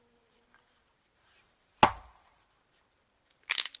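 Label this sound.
axe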